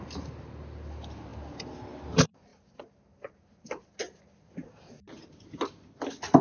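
Outdoor background noise with a few clacks, ending in one sharp clack. Then steady footsteps, a few short steps a second, and near the end a burst of louder, sharper knocks.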